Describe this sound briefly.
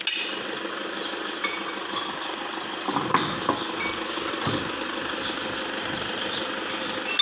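Steady motor hum in a repair workshop, with scattered light metallic clinks and taps from hand tools and brake parts being handled, and a few sharper knocks.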